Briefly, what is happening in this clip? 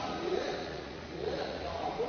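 A person's voice speaking, over a steady low hum.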